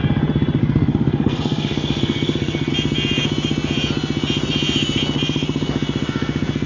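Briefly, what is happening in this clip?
A pack of motorcycles and scooters running together at a steady speed. The nearest engine gives a close, even drone with a fast regular beat.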